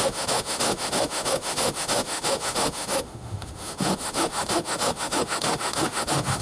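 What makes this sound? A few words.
hand saw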